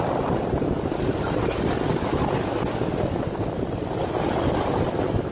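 Steady rushing background noise, like wind on the microphone, with faint small clicks and taps of a small part being handled in the fingers; one sharper tap about two and a half seconds in.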